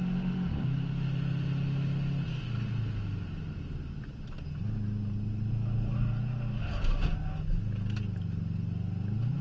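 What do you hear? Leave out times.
Subaru Impreza's flat-four engine under hard load, heard from inside the cabin.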